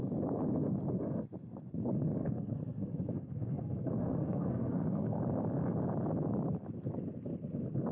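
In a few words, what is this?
wind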